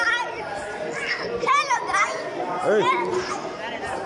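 Crowd chatter with children's high-pitched voices calling out, loudest twice: a little under two seconds in and again about three seconds in.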